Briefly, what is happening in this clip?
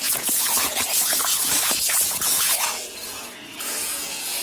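Water hissing and spattering from a garden hose spray nozzle as a Labrador retriever bites and laps at the stream, with wet splashing and crackle.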